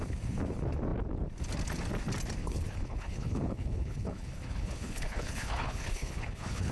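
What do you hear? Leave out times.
Wind rushing over the camera microphone while a Giant Trance mountain bike rattles down a dry dirt trail at speed, its tyres running on the loose dirt and frequent knocks as it hits bumps.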